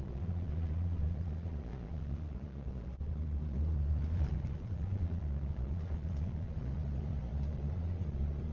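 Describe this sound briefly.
City bus under way, heard from inside the passenger cabin: a steady low drone from the drivetrain, with road noise and a faint whine, shifting in pitch a few times as the bus changes speed.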